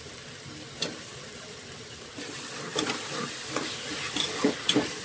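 Chopped tomatoes and onion masala sizzling in hot oil in an aluminium pressure cooker as they are stirred with a steel ladle. About halfway through the sizzle grows louder, with the ladle scraping and knocking against the pot several times.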